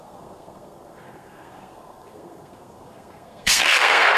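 A single sharp .22 rimfire rifle shot from a Ruger 10/22 about three and a half seconds in. It is followed by a noisy tail that dies away over about a second.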